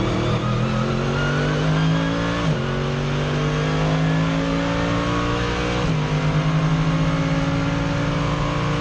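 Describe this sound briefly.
Mercedes-Benz SLS AMG GT3's 6.2-litre V8 heard from inside the cockpit.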